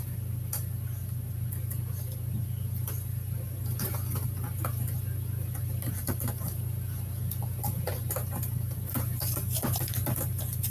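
Chick inside a pipped chicken egg pecking at its shell: scattered light ticks and taps, with a quick run of the loudest taps about nine and a half seconds in. A steady low hum runs underneath.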